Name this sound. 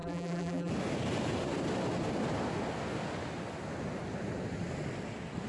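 ocean waves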